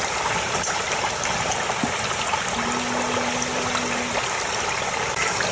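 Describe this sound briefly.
Whole turkey deep-frying in a pot of hot oil: a steady, dense sizzling and bubbling.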